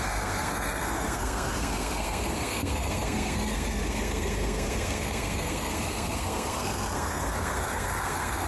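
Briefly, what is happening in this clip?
Single-jet fountain splashing into its basin.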